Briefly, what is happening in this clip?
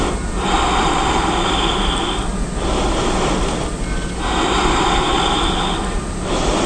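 A woman breathing slowly and audibly while holding a one-legged standing balance.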